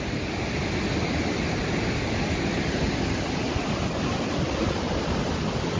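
Steady rushing of a waterfall on a river: an even wash of water noise with no breaks.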